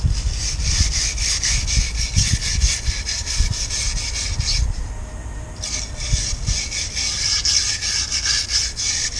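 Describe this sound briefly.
A hand tool scraped rapidly back and forth along a metal strip, giving a dense rasping sound.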